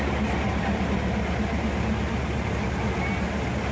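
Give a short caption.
Diesel railcar engine running with a steady low drone as the train moves slowly along the track.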